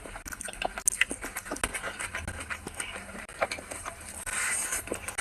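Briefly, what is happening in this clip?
Close-up eating sounds: wet chewing and lip smacks as a mouthful of rice and chicken curry is eaten, with fingers squishing and mixing rice in curry on a glass plate.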